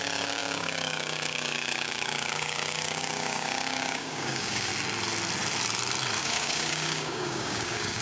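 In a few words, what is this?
car engine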